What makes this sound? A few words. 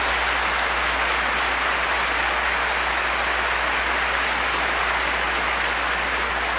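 audience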